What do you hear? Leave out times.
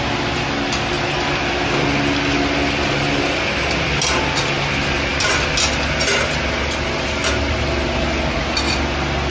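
American Bully puppies lapping milk from stainless steel bowls: wet lapping with scattered small clinks of metal, over a steady hum.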